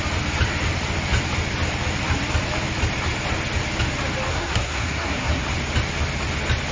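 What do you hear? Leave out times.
Sawmill machinery running steadily with a low, rapidly pulsing drone, with faint voices over it.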